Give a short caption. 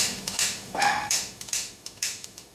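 Melting butter sizzling and popping in a hot stainless steel wok.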